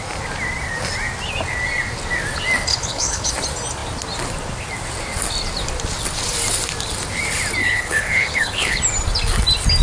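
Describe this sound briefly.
Pasture ambience: small birds chirping on and off in the background.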